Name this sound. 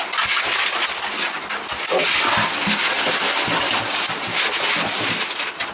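pouring feed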